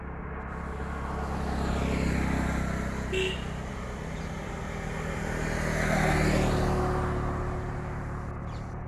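Two road vehicles passing by one after the other, each swelling up and fading away, over a steady low traffic hum. A brief high chirp about three seconds in.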